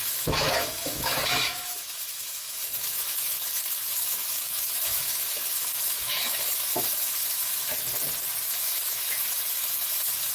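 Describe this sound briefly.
Spaghetti and sliced garlic frying in canola oil in a frying pan on a gas burner, a steady sizzling hiss.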